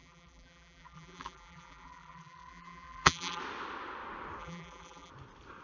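A hound bays with long drawn-out cries. About three seconds in comes a single loud gunshot from a hunting gun, its echo rolling away over about two seconds.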